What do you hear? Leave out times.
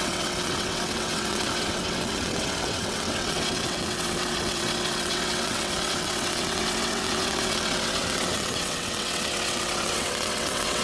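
Troy-Bilt Horse rear-tine tiller running steadily under load, its small single-cylinder engine working as the tines churn through hard, dry soil.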